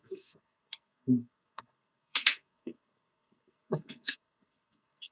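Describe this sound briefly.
Darts striking a bristle dartboard.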